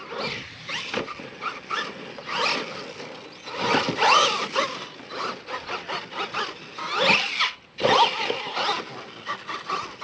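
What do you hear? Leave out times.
RC monster truck's motor whining up and down as the throttle is worked, with repeated louder surges as the truck drives and jumps on a dirt course.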